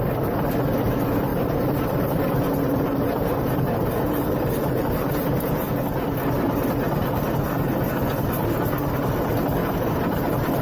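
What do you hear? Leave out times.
Tractor engine running steadily at an even speed while towing a loaded manure spreader across a field, heard close up from the tractor.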